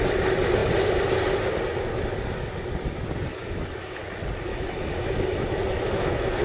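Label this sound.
sea waves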